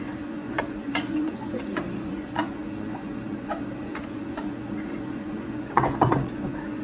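Irregular light clicks and taps of metal parts being handled as the top cover of a vintage Kenmore sewing machine is taken off, with a louder handling noise about five and a half seconds in, over a steady low hum.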